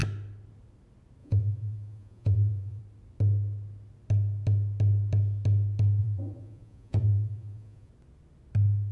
Sound effects > Objects / House appliances
Tapping finger in a Listerine plastic bottle, resulting into some nice bass tones. Recorded with Zoom H2.